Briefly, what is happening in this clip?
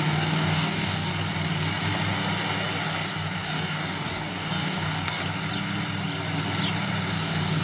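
Petrol engine of a Cub Cadet XZ5 L127 zero-turn ride-on mower running steadily while mowing.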